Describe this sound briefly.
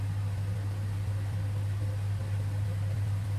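Onions frying in ghee in an aluminium pot over a steady low hum, with a wooden spoon knocking against the pot a few times as they are stirred.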